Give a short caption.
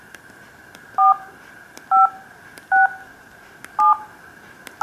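Samsung GT-E2550 Monte Slider keypad tones.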